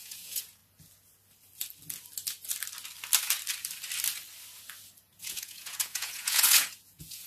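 Clear plastic cover film on a diamond painting canvas crinkling in irregular rustles as it is handled and pressed back down onto the sticky canvas, loudest about six and a half seconds in.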